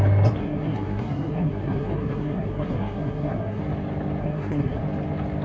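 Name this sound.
washing machine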